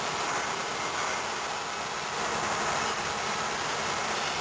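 Airless paint sprayer spraying paint: a steady hiss, louder for well under a second about halfway through.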